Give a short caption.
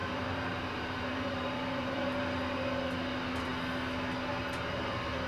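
Otis elevator car riding down, heard from inside the car: a steady hum and rumble with a constant low tone.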